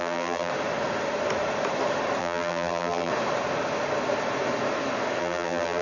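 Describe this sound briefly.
Steady running noise inside the cab of a Hino Profia truck.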